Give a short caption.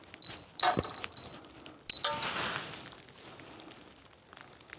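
A small metal bell hanging on a string, flicked with a finger.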